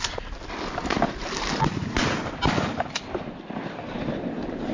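Several shotgun shots in quick succession, the three loudest close together about two seconds in, with fainter reports around them.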